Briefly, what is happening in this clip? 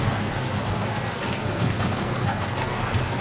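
Steady rain falling, a dense even hiss, with a few low rumbles of thunder.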